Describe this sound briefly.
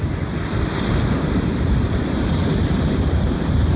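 Ocean surf: big waves breaking and washing up the beach, the hiss of the wash swelling in surges. Wind buffets the microphone with a low rumble throughout.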